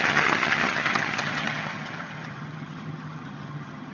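Audience applause dying away: a dense patter of clapping that fades out over about two seconds, leaving low, steady crowd noise.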